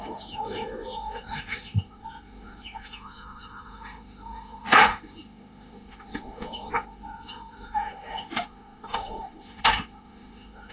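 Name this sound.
knocking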